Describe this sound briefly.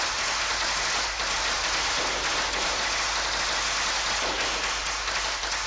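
A long string of firecrackers going off in a loud, rapid, unbroken crackle.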